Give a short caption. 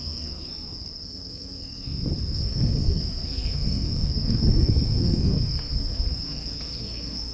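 Insects droning steadily in a continuous high-pitched buzz with two pitches.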